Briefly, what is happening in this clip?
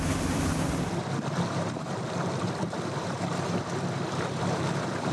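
Bass boat under way: the outboard motor runs steadily under a loud rush of water and wind.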